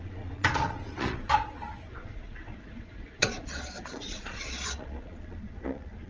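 A metal ladle clinks against a steel cooking pot three times, then strikes it hard and stirs through a thick bean stew with a wet scraping slosh for about a second and a half. One more light knock near the end.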